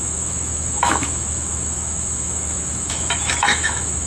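Light clicks and taps as the starter cord and small metal parts are handled at the recoil starter housing of an Evinrude 3 hp outboard: one about a second in and a short cluster past three seconds. A steady high-pitched whine runs underneath.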